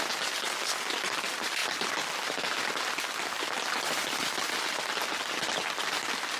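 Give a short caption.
Steady rain pattering, a dense fine patter without a break.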